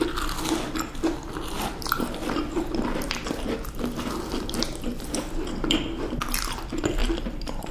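Close-miked eating of macarons: bites into the shells and chewing, with many small irregular clicks throughout.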